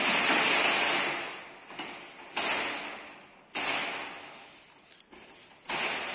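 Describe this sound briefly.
Steel roller shutter door rattling as it is pulled down.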